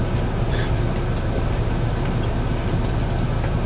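Steady low rumble of an idling vehicle heard from inside a truck cab, with a couple of faint handling ticks about half a second in.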